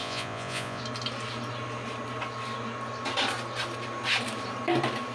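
Frying pan knocking against the stove a few times, the loudest knock about five seconds in, over a steady low hum while the oil in the pan heats.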